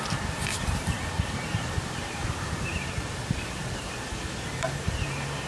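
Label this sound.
footsteps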